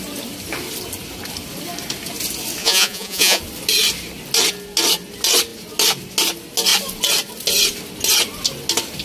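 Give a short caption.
Metal spatula scraping and knocking against an aluminium wok as chicken and ginger stir-fry with a steady sizzle.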